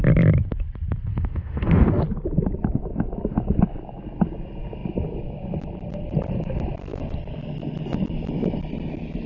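Underwater sound picked up by a submerged camera in a river: a steady low rumble with gurgling, two louder bubbly rushes about half a second and one and a half seconds in, and scattered sharp clicks that come thicker in the second half.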